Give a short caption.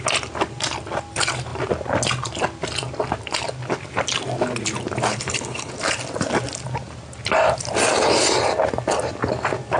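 Close-miked chewing of a mouthful of rice and curry eaten by hand: a constant run of short wet mouth clicks.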